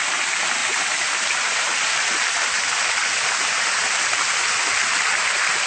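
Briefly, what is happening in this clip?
Small waterfall pouring over a rock ledge and splashing into a shallow creek pool, heard up close: a steady, even rush of falling water.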